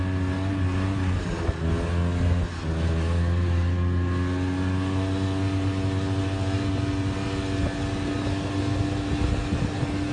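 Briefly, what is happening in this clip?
Snowmobile engine running.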